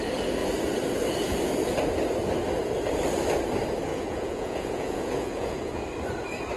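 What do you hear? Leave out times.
An R62/R62A subway train running through the station: a steady loud rumble of wheels on rail.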